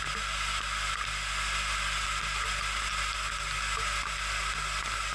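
JTEKT FH500J horizontal machining center milling a 38 mm-deep slot in 4140 steel, the spindle at 3,000 rpm with a 330 mm/min feed. The cut gives a steady hiss with a high steady tone, broken by scattered sharp ticks as chips fly.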